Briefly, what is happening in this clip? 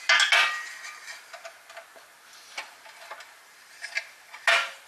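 Light metal clicks and knocks of a pressed-steel Tonka toy dump bed being handled and set onto the truck's steel chassis frame.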